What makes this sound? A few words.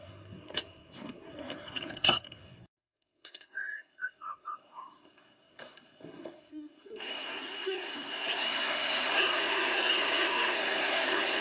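cordless drill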